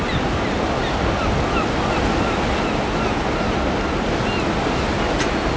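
Steady rush of water and waves, with wind buffeting the microphone. Faint short high chirps come and go in the background.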